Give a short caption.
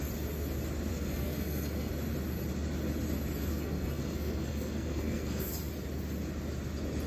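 Fully loaded freight train of cement wagons rolling past, a steady rumble of wheels on rail.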